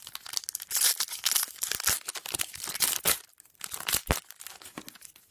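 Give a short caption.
A foil trading-card pack wrapper being torn open and crinkled by hand: a few light clicks.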